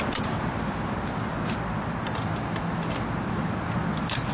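Beach umbrella being fitted onto its lower pole and opened: a few sharp clicks and knocks from the pole and umbrella, the loudest about a third of a second in, over a steady low outdoor background noise.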